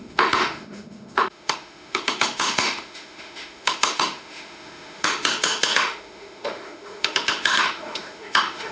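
Wooden mallet striking a chisel to chop out a mortise in a hardwood slab: sharp knocks in quick bursts of several blows, with short pauses between bursts.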